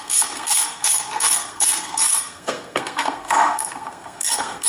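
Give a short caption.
Ratchet wrench with a 10 mm socket clicking in quick runs of even clicks, with short pauses between runs, as bolts holding a plastic engine cover are backed out.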